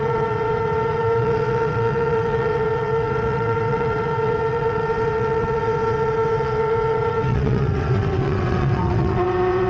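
Stohr WF1 sports racer's BMW S1000RR inline-four engine running at high revs under power, its pitch held nearly steady, over low rushing noise. Late on the pitch dips briefly and unevenly, then settles a little lower and begins to climb again.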